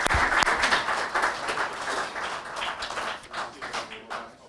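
Applause from a room of people, loud at first, then thinning out and dying away near the end.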